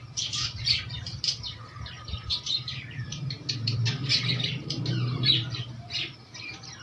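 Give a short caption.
Young chickens pecking feed off a concrete floor: many quick, irregular beak taps on the hard surface, with bird chirps.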